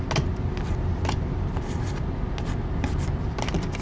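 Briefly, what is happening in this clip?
A stack of Panini Chronicles football trading cards being flipped through by hand, card stock sliding and clicking.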